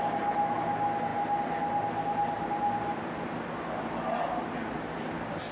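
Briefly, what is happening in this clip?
Seoul Line 2 subway train standing at a station.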